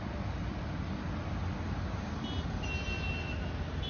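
Steady rumble of city road traffic, with a few short high-pitched horn toots about two and a half, three and four seconds in.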